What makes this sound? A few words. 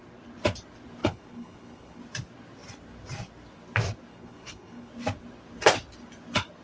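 clicks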